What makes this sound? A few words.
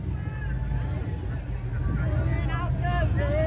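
jeep engine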